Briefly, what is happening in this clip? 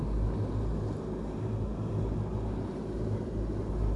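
Twin 150 hp outboard motors running steadily with the boat underway, a low drone mixed with the rush of the wake and wind buffeting the microphone.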